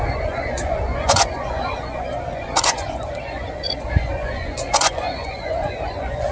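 Pentax DSLR shutter firing three separate single shots, about two, three and a half and nearly five seconds in, each a quick double clack, over faint outdoor background noise.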